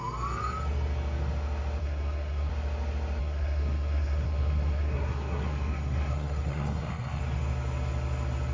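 Tormach 1100 CNC mill spindle winding up with a rising whine, then running steadily as a drill bores into the bolt knob under flood coolant: a steady low machine hum with the hiss of coolant spray. A faint high whine joins about five and a half seconds in.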